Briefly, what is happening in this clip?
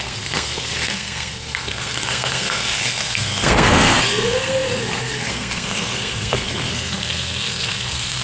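Dried fish sizzling steadily in hot oil in a pan over a wood fire.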